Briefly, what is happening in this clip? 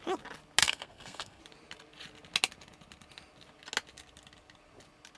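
Irregular sharp clicks and taps as the bottom access cover of a Toshiba Satellite P845T laptop is pressed into place and a small screwdriver turns its screws.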